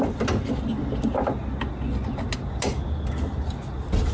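Light clicks and knocks from hands working the plastic ignition leads, distributor cap and coil of an air-cooled VW engine, with one sharper click a little past two and a half seconds in.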